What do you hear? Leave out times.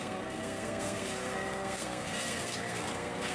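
Backpack two-stroke brush cutter running at full throttle as it cuts grass and weeds.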